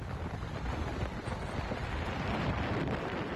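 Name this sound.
wind noise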